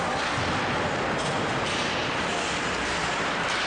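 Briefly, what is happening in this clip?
Ice hockey game in an indoor rink: a loud, even rush of noise from play on the ice, with a few sharp stick-and-puck clicks.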